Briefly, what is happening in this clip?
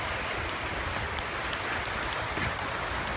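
Sea waves washing and breaking steadily among dark rounded boulders on a rocky shore, with a low wind rumble on the microphone.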